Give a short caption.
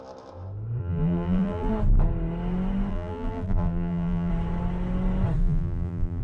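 Mercedes CLA 45 AMG's turbocharged four-cylinder through an Armytrix aftermarket exhaust, accelerating hard through several gears: the pitch climbs, drops at each upshift, and some shifts are marked by a sharp crack. After a sudden cut to a quieter stretch.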